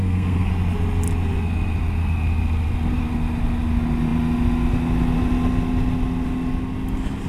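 Triumph Tiger 800 XCA's three-cylinder engine running steadily at a cruise of around 40 mph, heard from the rider's seat over a constant rush of wind. The engine note shifts slightly about two and a half seconds in.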